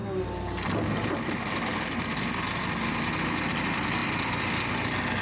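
Excavator-mounted vibratory pile hammer starting up about half a second in and then running steadily as it vibrates a steel pile into the river bed, with the excavator's engine under it.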